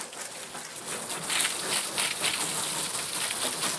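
Water from a garden hose spraying onto a tractor's radiator and the underside of its raised hood, a steady spattering hiss like rain that grows louder about one and a half seconds in.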